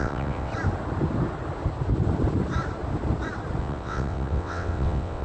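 Crows giving short single caws, about six scattered through, over a steady low rumble.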